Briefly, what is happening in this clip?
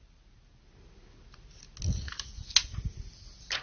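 Thin protective plastic film being peeled off a smartphone's screen, crinkling in two bouts with a few sharp snaps.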